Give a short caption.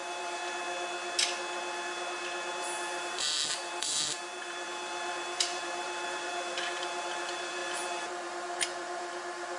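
Belt sander running while an aluminium sheet is sanded against its belt.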